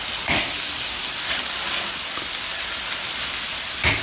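Dough cakes sizzling against the hot wall of a large iron wok, with steady steam hiss. There are two sharp slaps, one about half a second in and one near the end, as the flatbread dough is pressed onto the hot wok.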